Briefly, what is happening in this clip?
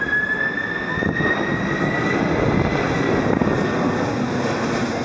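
Airbus A330-200 jet airliner flying low overhead with its landing gear down.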